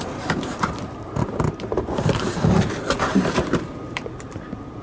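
Cardboard box and packaging being handled and opened, faint: scattered small clicks and knocks, with a soft stretch of scraping in the middle.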